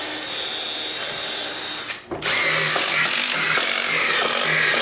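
Cordless drill running under load as it bores and drives into pine slats: two long runs with a short break just over two seconds in.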